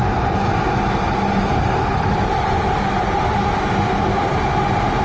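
A fishing trawler's machinery running steadily, heard on deck beside the funnel casing: a constant drone with a steady hum underneath.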